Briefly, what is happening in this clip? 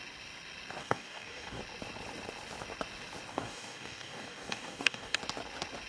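Soft rustles and small clicks of a young kitten moving about on a fleecy cat-bed mat, over a steady background hiss.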